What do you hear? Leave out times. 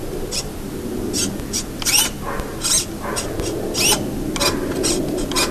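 Short whirring bursts from the corner-lift servos of a Redcat Jevries 1964 Impala RC lowrider as its corners are raised and dropped from the transmitter. There are about a dozen bursts, some rising and falling in pitch.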